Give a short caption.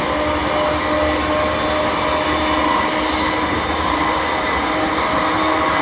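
E231 series 1000-numbered electric train heard aboard a motor car while running: the VVVF inverter and traction motor whine climbs slowly and steadily in pitch over the wheel and rail running noise.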